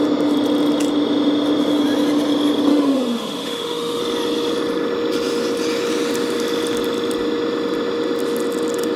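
Radio-controlled scale model of a Caterpillar 374D excavator working: a steady mechanical whine from its motors. About three seconds in, the tone drops away and changes to a higher steady whine as the arm and swing move.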